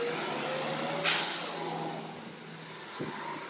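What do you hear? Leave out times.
A passing double-decker bus: its engine note rises as it pulls away.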